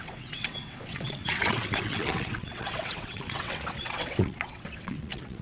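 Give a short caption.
Gear being loaded into an aluminium tinny.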